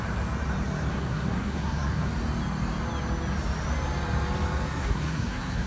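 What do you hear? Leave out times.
Wind buffeting the phone's microphone as a steady low rumble. Under it runs a faint, wavering hum from the small RC plane's electric motors overhead, and a few short bird chirps come through.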